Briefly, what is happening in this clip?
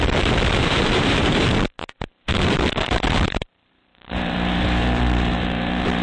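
FPV quadcopter's brushless motors and propellers running, picked up by the drone's onboard microphone as a steady multi-toned buzz.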